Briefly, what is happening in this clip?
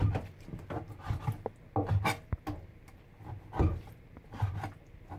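Chinese cleaver slicing raw chicken breast on a plastic cutting board.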